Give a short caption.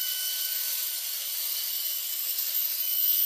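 CNC router spindle with a quarter-inch down-shear bit cutting a contour through melamine-faced board, a steady high-pitched whine with cutting noise.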